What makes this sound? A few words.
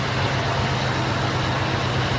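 truck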